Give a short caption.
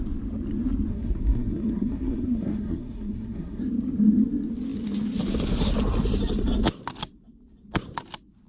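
Wind rumbling on the microphone while walking through tall dry grass.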